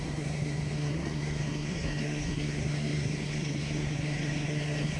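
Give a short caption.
A steady low engine hum, like an engine idling, with a few short irregular knocks now and then.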